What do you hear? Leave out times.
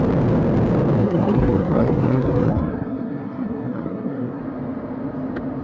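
Car-wash air dryer blowers blasting, loud and steady, heard from inside the car.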